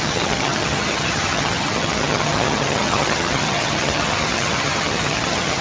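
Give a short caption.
High-pressure water jets of an automatic car wash spraying a minivan: a steady, noisy hiss of water with no let-up.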